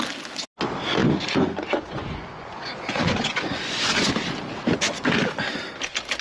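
Irregular scraping and knocking strokes with a few sharp knocks among them; the sound cuts out for a moment about a second in.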